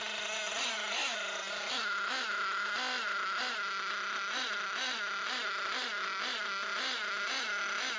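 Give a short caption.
Picco .28 two-stroke glow (nitro) engine of an RC buggy running during its break-in, its pitch wavering up and down.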